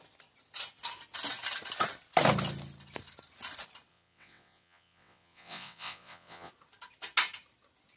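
16-step aluminium articulated ladder being folded into its scaffold position: scattered metallic clicks, rattles and knocks from its hinges and rails, loudest in a cluster about a half to three and a half seconds in.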